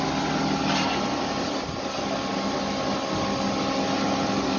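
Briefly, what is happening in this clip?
Workshop noise: a steady machine hum.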